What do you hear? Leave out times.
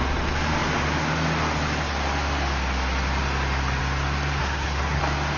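Lifted Jeep Gladiator's 3.6-litre V6 working at low revs as the truck crawls up a rock ledge on 40-inch tyres. The engine note rises and falls with the throttle, with a few sharp knocks from the climb. It climbs on an open rear differential, the lockers not engaged.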